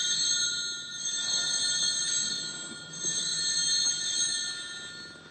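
Altar bells (a cluster of small bells) rung at the elevation of the consecrated host. They ring in three shakes, the ringing swelling and fading each time and dying away about four and a half seconds in.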